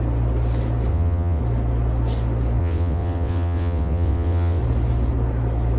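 Steady low background hum, with faint fabric rustling and a few soft ticks as a cloth hair cap is stretched and pulled over the head.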